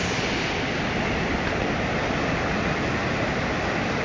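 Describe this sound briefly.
Rushing water of a stream swollen by typhoon rain, a loud, steady roar of flowing water. Its level and tone shift abruptly several times.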